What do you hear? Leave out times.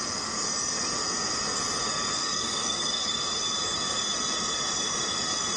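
Rainforest cicadas droning in a dense, unbroken chorus: several steady, high, ringing tones layered over a hiss.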